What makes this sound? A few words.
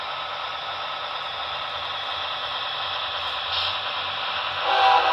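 model train horn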